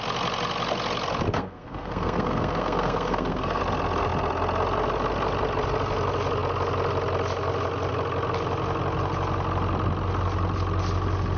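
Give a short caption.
1996 Ford F-350's 7.3 L Power Stroke turbo diesel V8 idling steadily.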